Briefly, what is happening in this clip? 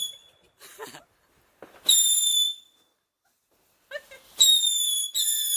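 Lesli 'Kippenvel' (Goose Bumps) firework fountain going off in a series of high whistles, about seven in all.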